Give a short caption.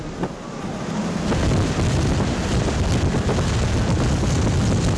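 Hurricane-force bora wind blasting the microphone.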